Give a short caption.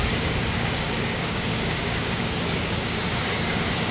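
Heavy typhoon rain pouring steadily while gusty wind thrashes the trees.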